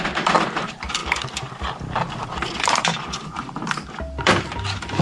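Small plastic clicks and rustling as cables and fan connectors are handled among the wiring inside a PC tower case, with a couple of louder clicks.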